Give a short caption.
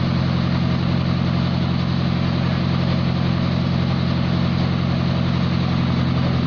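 Diesel engine of a JCB pick-and-carry mobile crane running steadily at idle, a continuous low engine drone.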